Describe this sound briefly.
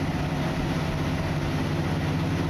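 Diesel railcar engine heard from inside the cabin as the train pulls away from the station.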